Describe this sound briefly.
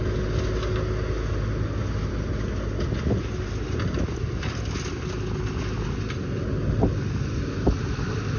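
CLAAS Mega 204 combine harvester running steadily as it harvests dry feed corn, with a steady engine and machinery hum. Scattered sharp cracks come from stalks being pulled into the corn header and broken.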